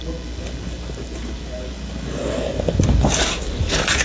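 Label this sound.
paper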